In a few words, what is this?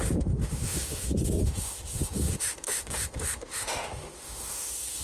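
paper towel wiping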